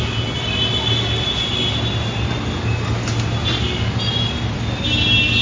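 Steady low hum of kitchen machinery, with a few short clinks as a metal pizza peel is set down on a stainless-steel counter.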